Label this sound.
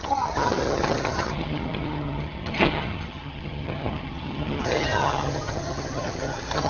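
skateboard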